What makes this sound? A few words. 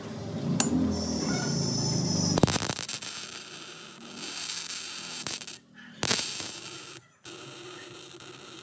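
welder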